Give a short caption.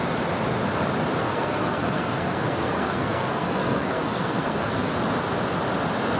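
Fast mountain river rushing over boulders in whitewater rapids: a steady, unbroken roar of water.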